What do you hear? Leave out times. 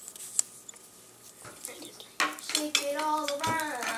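Light clicks and clinks of tableware, a salt shaker against a plate.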